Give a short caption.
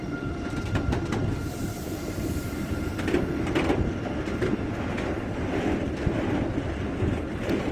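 Freight train of tank wagons rolling past, its wheels rumbling and clattering on the rails with scattered clicks.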